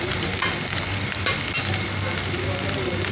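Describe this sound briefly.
Onions and sliced okra sizzling steadily in a little oil in an aluminium pot while a steel ladle stirs them, with a few sharp clinks of the ladle against the pot.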